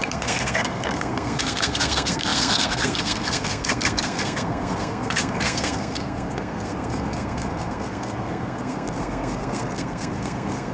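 Paintbrush bristles dry brushing a plastic miniature part: quick scratchy strokes with small clicks for the first six seconds or so, then softer, steadier brushing.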